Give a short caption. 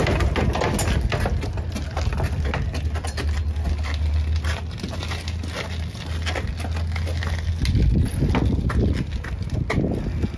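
A loaded two-wheel dolly being wheeled over grass and onto concrete: its metal frame and dangling chains rattle and clatter as the knobby tyres roll, over a low rumble.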